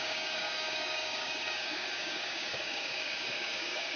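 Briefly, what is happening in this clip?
Handheld craft heat tool blowing steadily, its fan and hot air making an even rushing noise with a faint steady whine, drying wet Color Burst and Mineral Burst watercolour on paper.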